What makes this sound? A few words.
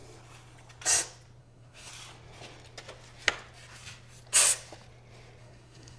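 room noise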